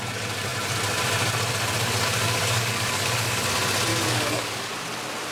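Singer SWM97108X top-loading washing machine's tub spinning on its motor: a steady low hum under an even whooshing noise, easing slightly a little past the middle.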